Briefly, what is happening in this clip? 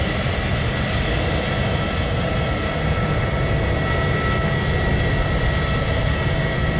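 Airbus A321 jet engines running at low thrust as the airliner taxis: a steady rumble with a thin, steady high whine on top.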